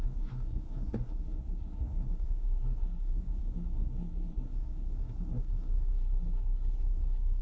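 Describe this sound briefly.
Inside the cab of an off-road vehicle driving slowly on a rough dirt track: the engine and tyres run with a steady low rumble.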